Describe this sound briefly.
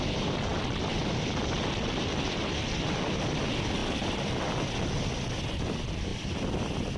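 Strong wind buffeting the microphone over storm surf breaking and washing up a shingle beach, a loud, steady rushing noise throughout.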